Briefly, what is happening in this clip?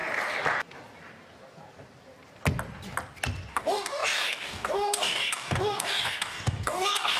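Table tennis ball struck back and forth in fast rallies: crisp ticks of the ball off the rackets and the table, in three bursts of play separated by short quiet pauses.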